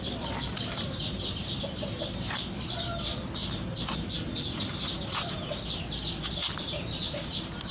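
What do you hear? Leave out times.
Metal spoon scraping soft young coconut meat from the shell, with scattered sharp clicks as it knocks against the shell and the glass. Behind it, a steady, fast-pulsing high chirring runs throughout.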